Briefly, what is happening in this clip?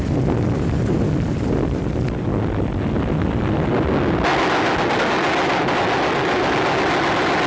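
Air-combat sound on an old newsreel soundtrack.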